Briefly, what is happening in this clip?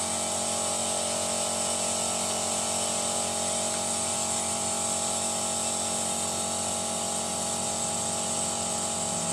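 Steady mechanical drone with a constant high whine from a vacuum carbon-cleaning rig working on a car engine, drawing the dark carbon-cleaner fluid through its canister.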